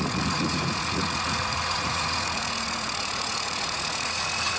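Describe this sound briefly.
Cummins six-cylinder diesel engine of a Tucker Sno-Cat tracked groomer running as the machine drives and turns.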